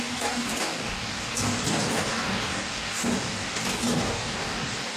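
Sheet-metal electric control box knocking and clicking against the steel elevator frame as it is hung on its mounting screws and its door is handled: several short knocks over a steady workshop hiss.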